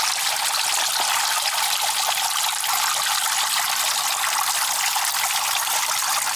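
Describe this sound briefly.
Water trickling steadily from a bamboo spout into a small pond.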